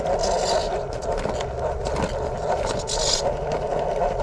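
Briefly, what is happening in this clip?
Brushless motor and gear drivetrain of a 1/10-scale Traxxas TRX4 Sport RC rock crawler whining at low speed as it climbs rock, the pitch wavering with throttle and load.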